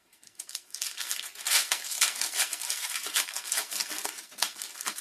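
Foil wrapper of a hockey card pack crinkling as it is torn open by hand. The crackle starts about half a second in and dies away near the end.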